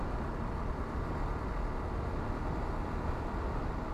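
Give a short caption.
Motorcycle riding at speed: a steady rush of wind over the microphone mixed with the bike's running and road noise.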